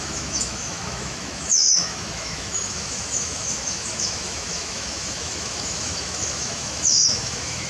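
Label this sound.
jacamar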